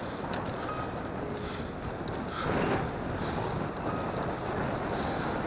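Wind rushing over the microphone of a moving bicycle, a steady noisy rush that swells briefly about two and a half seconds in.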